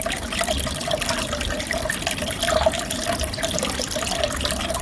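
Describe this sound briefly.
Aquarium water trickling and bubbling steadily, with many small pops and splashes.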